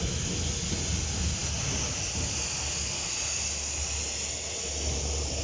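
Railhead treatment train passing: the high-pressure water jets cleaning the rails give a steady hiss over the rumble of the tank wagons. Near the end the low engine note of the trailing Class 66 diesel locomotive grows louder.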